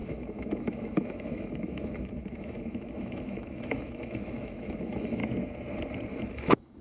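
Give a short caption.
Dog sled being pulled through deep fresh snow while breaking trail: a steady rushing of runners and paws in the snow.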